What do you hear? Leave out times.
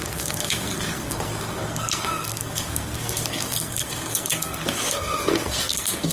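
Close-miked eating by hand: fingers mixing and squishing rice and curry on metal plates, with chewing and many small wet clicks and smacks.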